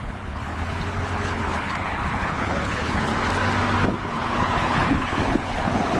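Wind rumbling on the microphone over street traffic noise, with a car driving past on the road; its tyre noise swells about three and a half seconds in and fades near the end.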